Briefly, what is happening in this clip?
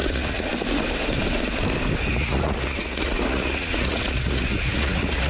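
Wind rushing over the camera microphone as a mountain bike descends a leaf-covered dirt trail at speed, with tyre and bike rattle underneath. A steady high hum runs through it and drops out briefly late on.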